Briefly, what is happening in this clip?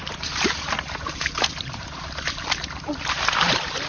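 Wading footsteps in shallow water with scattered small splashes.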